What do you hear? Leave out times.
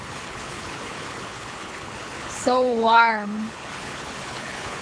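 Steady rain falling, an even hiss throughout.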